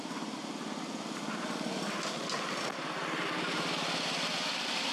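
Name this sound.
ambient noise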